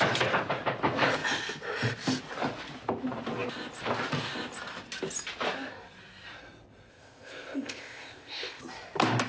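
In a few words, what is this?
knocking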